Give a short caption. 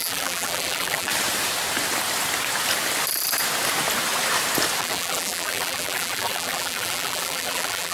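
Steady hiss of rain and a small mountain stream.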